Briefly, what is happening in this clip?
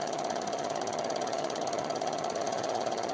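Film projector running steadily, the even mechanical sound of its film transport with no other events.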